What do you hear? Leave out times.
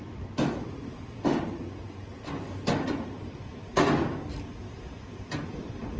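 Furniture being shifted and set down in a dump trailer: a string of irregular thumps and knocks against the trailer's wooden floor and steel sides.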